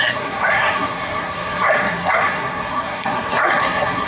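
A dog barking in short, sharp single barks, about four of them, at irregular gaps.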